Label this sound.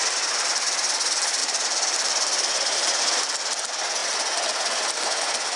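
model steam locomotive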